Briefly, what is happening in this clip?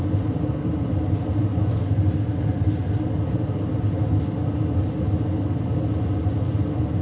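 A loud, steady low rumble that does not change.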